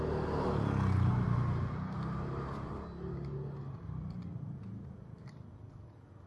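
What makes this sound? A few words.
car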